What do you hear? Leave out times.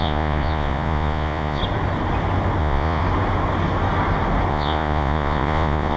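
Steady low outdoor rumble of wind on the microphone and distant traffic.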